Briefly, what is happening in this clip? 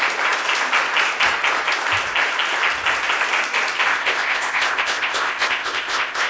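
Audience applauding.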